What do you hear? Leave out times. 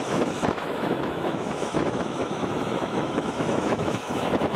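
Wind rushing over the microphone and the rolling noise of longboard wheels on asphalt at downhill speed.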